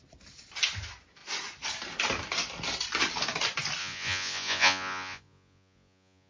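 A kitten's paws and claws skittering and scratching in a rapid, irregular run of sharp clicks that cuts off abruptly a little past halfway.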